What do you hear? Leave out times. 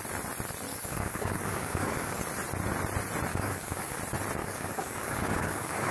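Sliced onions, green chillies and curry leaves sizzling and crackling in hot oil in a frying pan.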